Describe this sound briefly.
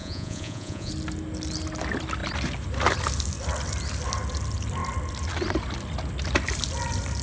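Water sprinkling from a homemade watering can, a plastic cooking-oil bottle with small holes punched in its cap, its thin streams pattering onto plant leaves and potting soil.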